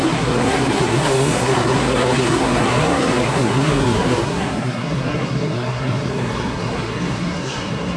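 R142 New York subway train running, a steady noise of the cars in motion with a low hum underneath; it turns slightly quieter and duller about four and a half seconds in.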